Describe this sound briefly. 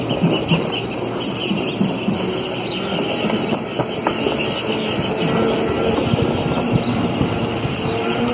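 Homemade go-kart driven by two brushless hoverboard hub motors on e-bike controllers, moving slowly: a motor whine that rises and falls in pitch several times as the throttle and speed change, over a steady rolling noise.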